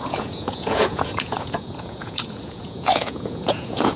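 Night insects chirring steadily at a high pitch, under irregular crunching clicks from a mouthful of raw green pepper being chewed, the loudest crunch about three seconds in.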